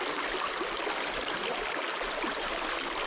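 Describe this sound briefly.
Small brook trout stream flowing, a steady rush of running water, with a few dull low thumps.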